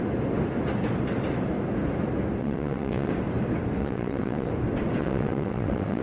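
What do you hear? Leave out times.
Norfolk Southern intermodal freight train's container cars rolling steadily across a steel truss railroad bridge: a continuous rumble of wheels on rail, with a few faint clacks.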